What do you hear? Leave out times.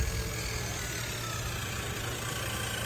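Electric motors and geared drivetrains of RC crawler trucks (a Traxxas TRX-4 Defender and an Axial SCX10 III Jeep Gladiator) whining faintly at low speed as they wade through a puddle, the whine drifting slightly down in pitch.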